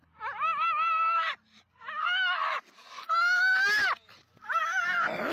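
A husky-type dog howling and yowling in four drawn-out calls, each with a wobbling, wavering pitch, separated by short pauses.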